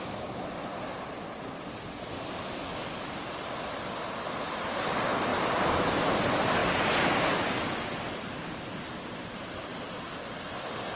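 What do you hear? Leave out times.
Sea waves breaking on a beach.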